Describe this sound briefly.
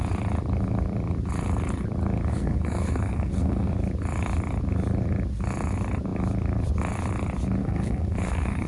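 Munchkin cat purring steadily while being stroked.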